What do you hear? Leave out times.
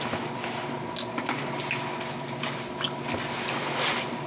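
Soft rustling of a quilted nylon jacket and scattered small clicks from hands and mouth as a man signs, over a steady electrical hum with a faint high tone.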